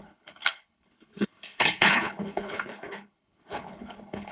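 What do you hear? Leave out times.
Small metal parts being handled inside a tobacco filling machine's plastic housing as a metal bracket is unscrewed and taken out. Scattered clicks and taps come first.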